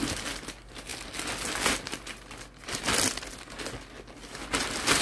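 A large plastic bag crinkling and rustling as hands pull it open and rummage inside, in irregular bursts.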